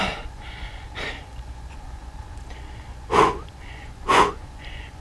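A man breathing hard through his mouth, about five sharp breaths, with a pause of a couple of seconds after the first two. He is winded and catching his breath.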